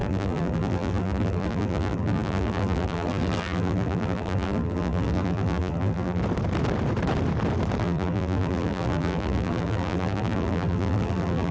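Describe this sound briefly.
Wind buffeting the microphone in a loud, steady low rumble, over the running noise of a moving vehicle.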